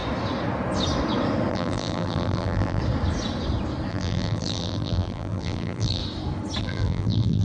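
Songbirds chirping and singing, short high notes repeated every second or so over a light steady wind. Low gusts of wind buffet the microphone at the start and again near the end.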